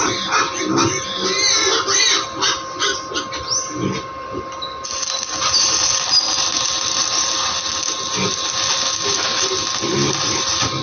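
Pigs calling and squealing for the first few seconds. About five seconds in, a stick (arc) welder strikes on the steel gate and runs with a steady crackling sizzle until just before the end.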